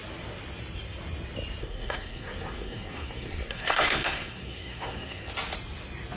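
Crickets trilling steadily, with a few sharp cracks and crunches of wood as a tusked elephant breaks at a felled tree trunk. The loudest is a cluster of cracks about four seconds in.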